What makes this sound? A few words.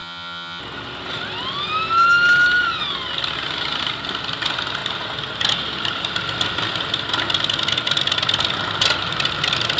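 motorcycle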